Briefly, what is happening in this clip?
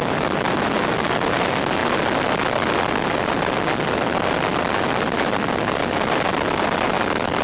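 Loud, steady wind noise on a handlebar-mounted camera's microphone as a 1991 Suzuki GSX750F Katana motorcycle rides along at road speed, the bike's running engine mixed in beneath the wind.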